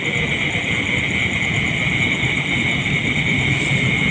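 Night chorus of crickets and other insects: a steady high buzz with a fast pulsing trill above it.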